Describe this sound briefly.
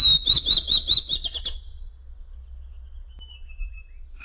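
Madagascar magpie-robin singing.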